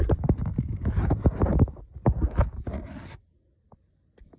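Scraping and rubbing handling noise, a gloved hand and jacket sleeve rubbing against the phone's microphone while the bike is ridden, in a rapid string of scratchy strokes. It cuts off suddenly about three and a half seconds in, leaving only a few faint clicks.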